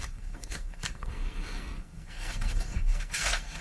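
Pages of a paperback book being flipped through by hand: soft paper rustling with small flicks, with a longer riffle of pages about a second in.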